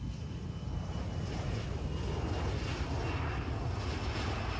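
Airliner's jet engines at takeoff power: a loud, deep rumble that grows over the first couple of seconds and then holds.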